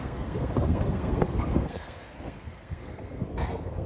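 Outdoor wind buffeting the microphone as an uneven low rumble, easing off briefly about halfway through, with a short sharper gust or knock just before the end.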